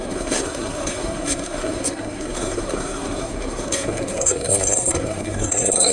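Drill press running, its bit boring into a length of ash with a steady motor hum and a few clicks. A high wavering squeal rises over it about four and a half seconds in, and the sound cuts off suddenly near the end.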